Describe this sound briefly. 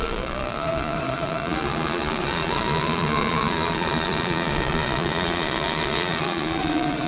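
Electric motor and gearbox of a 1/10-scale Boom Racing BRX02 RC crawler whining under load as it climbs a steep dirt slope.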